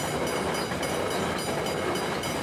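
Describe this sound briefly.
Freight train passing through a level crossing.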